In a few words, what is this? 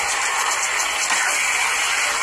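frying pan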